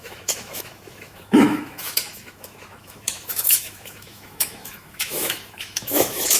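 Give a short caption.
Two people slurping and chewing noodles in irregular bursts.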